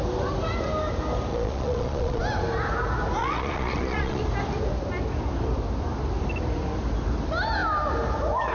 Gesundbrunnen, Berlin, Germany - Reverberant appartments - plane, high heels and a countdown to tears
The reverberation within the semi-circle of these flats is special. It must be a particularly strong sonic memory for those who live here.